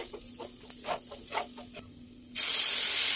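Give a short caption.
Rice frying in an enamel pot, a metal spoon scraping and clicking against the pot as it is stirred.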